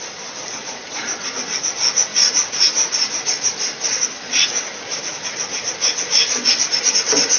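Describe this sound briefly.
Dry pastel stroked on thin drawing paper.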